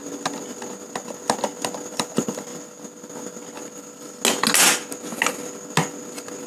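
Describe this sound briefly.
Scattered small clicks and taps of a precision screwdriver and plastic parts while screws are taken out of a Canon EOS 650D's flip-screen hinge.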